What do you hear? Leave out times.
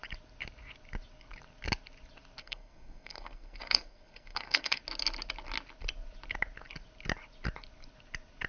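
Domestic cat crunching dry kibble, with irregular crisp crunches that come in quick clusters between short pauses.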